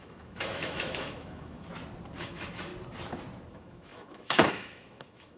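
A wooden interior door with a lever handle is opened, with rustling and movement. About four seconds in, it swings shut with one loud thud.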